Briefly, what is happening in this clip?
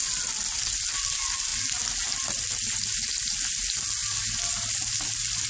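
Chopped onion and green beans sizzling in hot oil in a black kadai, a steady hiss with the occasional scrape and click of a metal ladle stirring in the pan.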